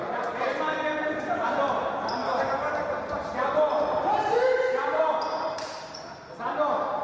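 Basketball game in a large, echoing indoor hall: the ball bouncing on the hardwood court, with short sharp knocks and brief high squeaks, amid players' voices calling out.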